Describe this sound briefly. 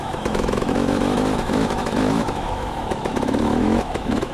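KTM enduro dirt bike engine ridden slowly over technical single track, the throttle worked on and off so the revs rise and fall over and over.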